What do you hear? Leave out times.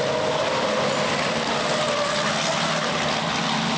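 Several racing trucks' turbodiesel engines running hard at race speed as they pass in a close pack.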